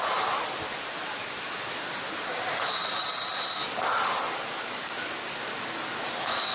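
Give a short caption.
A man snoring in his sleep.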